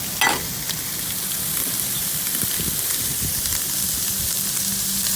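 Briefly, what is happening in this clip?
Beef steaks sizzling on a hot charcoal grill grate as they are laid on, with scattered sharp crackles and a couple of louder snaps.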